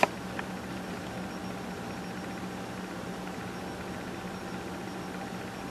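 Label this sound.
clicks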